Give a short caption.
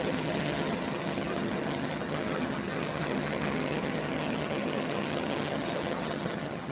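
Surf washing in and out over the sand at the shoreline, a steady rush of breaking waves, with wind rumbling on the microphone.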